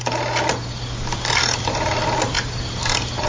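Rapid mechanical clicking in short repeated runs, over a steady low hum.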